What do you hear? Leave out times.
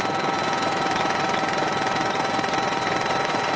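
Helicopter turbine and rotor noise heard inside the cockpit in steady flight: a loud, even rumble with constant high whining tones from the engines and gearbox.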